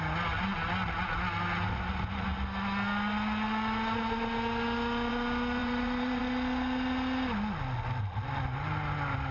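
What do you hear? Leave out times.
Onboard sound of a TKM two-stroke kart engine at racing speed.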